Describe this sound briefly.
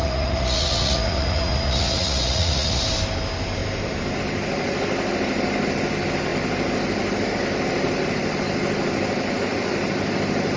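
Diesel multiple unit running, a steady engine and rolling drone with a slow repeating beat.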